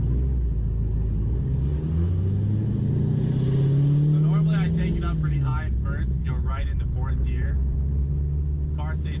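Supercharged C7 Corvette V8 with headers and aftermarket exhaust accelerating from a standstill, heard from inside the cabin. The engine note climbs, drops at an upshift about four and a half seconds in, then runs steadily at low revs as the car keeps gaining speed.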